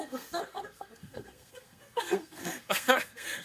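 People laughing in bursts of chuckles, with a louder run of laughter about two seconds in.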